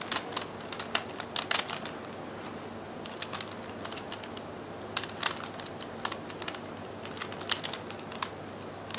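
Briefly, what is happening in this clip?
V-Cube 5x5x5 puzzle's plastic layers clicking and clacking as they are turned by hand in quick runs of moves, broken by quieter pauses between runs.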